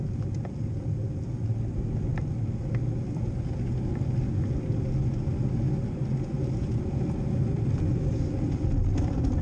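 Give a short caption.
Steady low rumble of wind and tyres during a bicycle ride over cobblestone paving, picked up by a bike-mounted GoPro action camera, with faint rattling clicks throughout.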